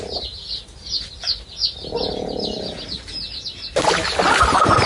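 Free-ranging chickens: a hen clucking in two low, drawn-out calls under a run of high, quick bird chirps. About four seconds in the sound turns louder and busier, with many short clucks.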